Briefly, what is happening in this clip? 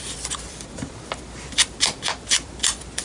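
Ink blending tool dabbing and brushing along the edges of a small paper scrap to distress it.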